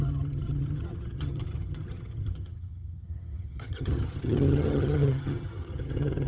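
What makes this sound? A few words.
motorcycle engine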